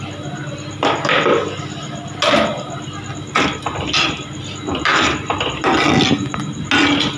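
A spoon stirring stew in a metal pot, knocking and scraping against the pot's side in about eight irregular clanks.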